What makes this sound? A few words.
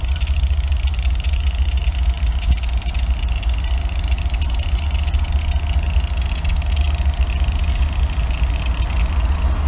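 diesel locomotive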